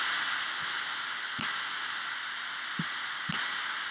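Laptop cooling fan running with a steady hiss, broken by two sharp clicks, one about one and a half seconds in and one near the end, and a fainter tap between them.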